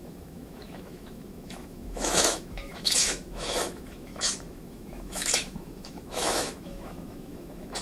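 Chilled ramen noodles slurped and chewed close to the microphone: about half a dozen short wet slurps with pauses between them.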